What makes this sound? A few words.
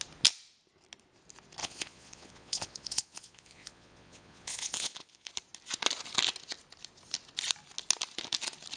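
plastic film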